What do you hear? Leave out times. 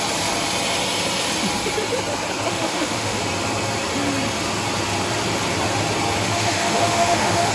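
Band sawmill running with a steady, even whirring hiss.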